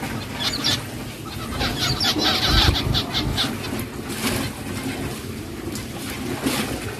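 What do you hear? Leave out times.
Zebra finches calling and chattering.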